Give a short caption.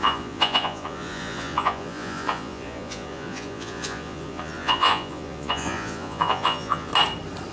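Needle-nose pliers clicking and clinking against a small metal lamp socket and its terminal screws as stranded copper wire ends are bent around them, in scattered sharp taps.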